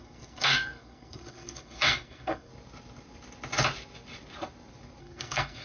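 Knife chopping a pepper on a cutting board: four sharp knocks spaced a second and a half or more apart, with a few lighter taps between.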